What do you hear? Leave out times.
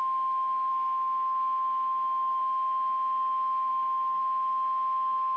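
NOAA Weather Radio 1050 Hz warning alarm tone: a single loud, steady, unbroken tone. This is the attention signal that precedes a broadcast warning, here a severe thunderstorm warning.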